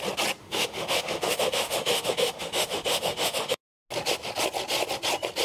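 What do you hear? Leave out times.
Raw potato being grated by hand on a stainless steel grater over a metal basin.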